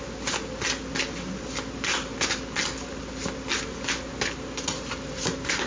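A deck of tarot cards being shuffled by hand: a run of soft, separate card clicks and snaps, irregular, about two or three a second.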